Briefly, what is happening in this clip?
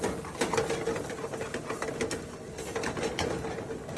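A metal ladle stirring and scraping a thick prawn curry in a hot steel pan, the sauce sizzling, with frequent clinks of the ladle against the pan. A steady hum runs underneath.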